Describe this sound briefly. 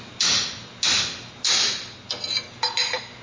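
Hammer blows on a steel pipe used as a driver, seating the heat-shrunk bearing adapter ring onto a 1956 Ford F100 front spindle as a press fit: a few faint metal clinks first.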